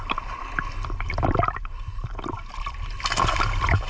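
Water sloshing and splashing around someone wading in a canal, with a few sharper irregular splashes over a steady low rumble.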